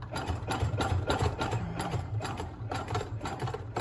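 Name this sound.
sewing machine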